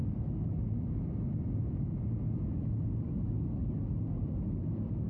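Steady, loud, low rumble of engine and airflow noise inside the cabin of a Boeing 737-800 with CFM56 engines.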